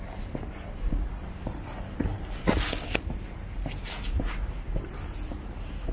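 Footsteps on pavement at a walking pace, about two a second, over a steady low rumble. Around two seconds in there is a brief louder scraping rustle.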